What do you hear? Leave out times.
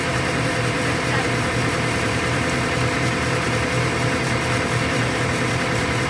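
Truck engine running steadily at an even, low pitch, with no revving or impacts.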